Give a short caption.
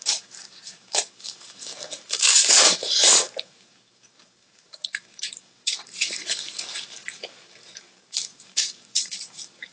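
Boiled crawfish being peeled and eaten close to the microphone: shells cracking and crunching, with chewing, in irregular bursts.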